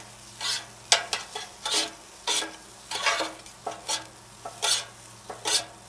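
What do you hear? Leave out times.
Metal spatulas scraping and tapping on the steel top of a Blackstone flat-top griddle while fried rice is stirred and tossed, with food sizzling.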